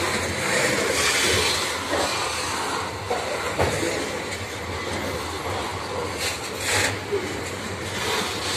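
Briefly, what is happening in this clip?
Loaded grain hopper wagons of a freight train rolling past close by: a steady rumble of steel wheels on rail, broken by irregular sharp clanks and knocks from the wagons.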